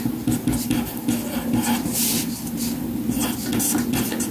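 A pen writing on a paper textbook page: faint, short scratching strokes.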